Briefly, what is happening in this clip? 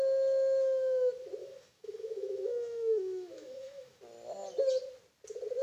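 Puter pelung, a domestic ringneck (Barbary) dove bred for its long drawn call, cooing.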